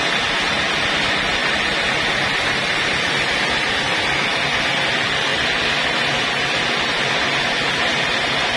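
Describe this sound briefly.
Band sawmill blade running and ripping lengthwise through an acacia log: a steady, unbroken sawing noise.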